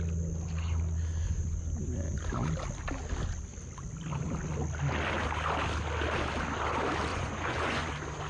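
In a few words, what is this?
fish splashing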